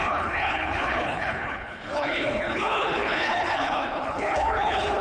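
Overlapping shouts of coaches and spectators echoing in a gym during a wrestling bout, with dull thuds of the wrestlers' bodies and feet on the mat near the start and again about four seconds in.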